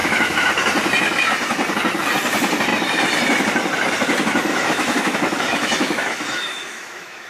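Amtrak passenger train cars rolling past at close range, a loud steady rush of wheel and rail noise that fades away about six seconds in as the train goes by.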